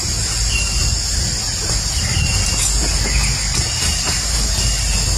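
A steady, high-pitched insect chorus, cricket-like, over a low rumble, with a few faint short chirps and ticks.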